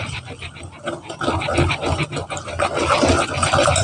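Wire whisk beating softened butter and icing sugar in a glass bowl: faint, quick, rhythmic scraping strokes, getting a little louder after the first second or so.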